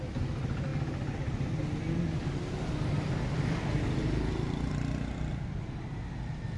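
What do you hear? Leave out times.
Busy street traffic: a steady mix of car and motorcycle engines.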